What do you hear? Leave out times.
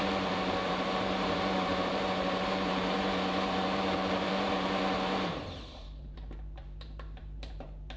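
Countertop jug blender blending basil pesto with freshly added Parmesan.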